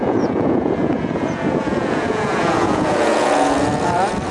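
Twin propellers of a radio-controlled Canadair CL-415 model airplane flying past. The whine grows louder, then drops in pitch as the model goes by.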